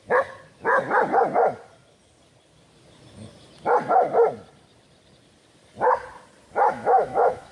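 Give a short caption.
German shepherd puppy barking: high, sharp play barks that come singly or in quick runs of three or four, about seven bursts in all, as the puppies tussle over a brush.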